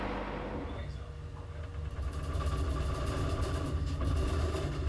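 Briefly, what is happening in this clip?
The winch of a tilt-bed recovery lorry runs steadily as it hauls a small diesel locomotive up the steel ramp, a constant mechanical hum.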